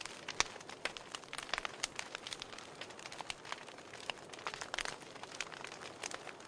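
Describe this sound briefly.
Fire crackling: irregular snaps and pops over a soft hiss.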